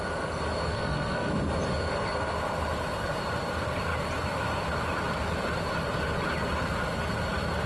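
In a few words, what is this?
diesel locomotive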